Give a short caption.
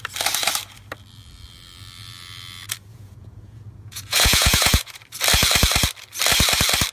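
Airsoft pistol mounted under a quadcopter, its trigger worked by a servo, firing eight short bursts of rapid shots: four spaced apart.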